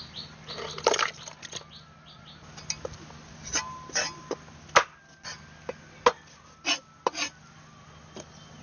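Knife and metal plate clinking while fish is cut up on a board: a dozen or so sharp clinks at irregular intervals, some with a short ring.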